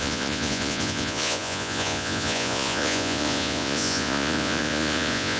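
Quad bike (ATV) engines running steadily as the machines move off through snow.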